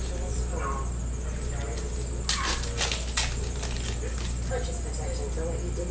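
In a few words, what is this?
card pack wrapper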